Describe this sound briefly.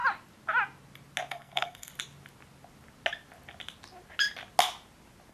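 Small plastic bottle lids being knocked against and dropped onto each other by a budgerigar.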